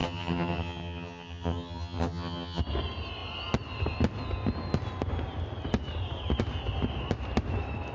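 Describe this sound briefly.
Aerial fireworks display: a rapid, irregular string of sharp bangs and cracks from shells bursting overhead over a low rumble.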